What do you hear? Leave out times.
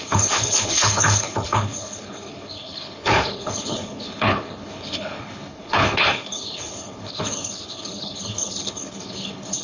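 Knife and raw whole chicken knocking and scraping on a wooden cutting board as the bird is trimmed and turned over.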